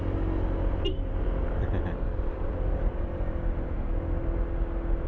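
Honda ADV160 scooter's single-cylinder engine running steadily under load on an uphill climb, a constant low rumble with a steady whine over it.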